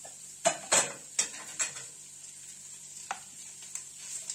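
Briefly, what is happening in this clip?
Cubed meat and chopped peppers sizzling in tail fat in a frying pan, a steady high hiss.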